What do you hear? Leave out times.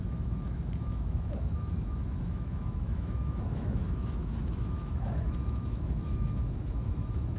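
Steady low rumble with a faint series of short beeps at one pitch, like a vehicle's reversing alarm, repeating through most of the stretch.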